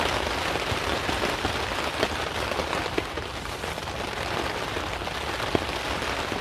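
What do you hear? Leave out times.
Heavy rain falling steadily on a tarp shelter.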